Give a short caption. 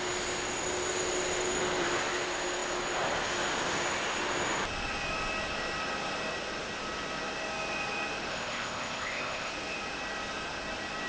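Boeing 787 jet engines running with a steady whine over a hum of engine noise as the airliner moves along the runway.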